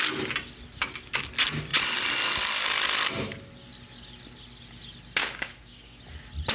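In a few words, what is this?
power tool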